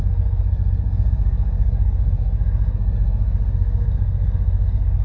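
Steady low rumble of a semi truck's engine heard from inside the cab, running evenly with no change.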